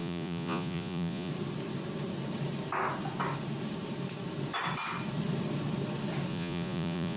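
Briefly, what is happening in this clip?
Metal spoon clinking against a glass bowl and a ceramic plate as cooked rice is scooped and served: a handful of sharp clinks spread out.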